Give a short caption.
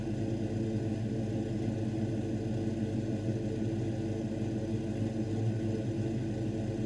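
1995 Ford Mustang SVT Cobra's 5.0-litre V8 idling steadily through headers, dual exhaust and Flowmaster mufflers.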